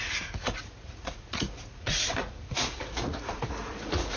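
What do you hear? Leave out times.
Trading cards and their packaging being handled: scattered light clicks and taps with a few short rustling swishes of cards and wrapper.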